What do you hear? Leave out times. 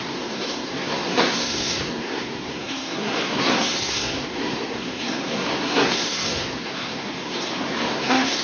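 PET bottle blow moulding machine running in automatic production.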